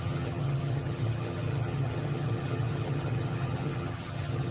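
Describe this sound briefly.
Towing motorboat's engine running steadily at speed, an even low drone, under a constant rush of wind and wake water.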